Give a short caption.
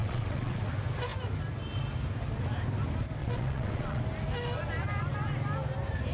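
Busy market-street din: motorbike engines running past as a steady low rumble, a short horn toot, and the talk of vendors and shoppers throughout.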